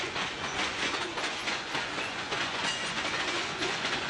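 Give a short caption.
Freight train cars, covered hoppers and boxcars, rolling past loudly and steadily, their wheels clicking rapidly over the rail joints.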